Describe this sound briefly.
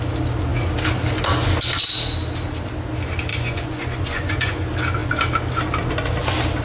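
Metal hand tool clicking and clinking against a braided faucet supply hose and its fitting at a wall angle valve.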